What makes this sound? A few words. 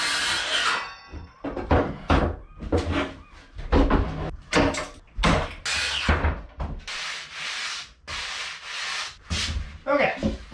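circular saw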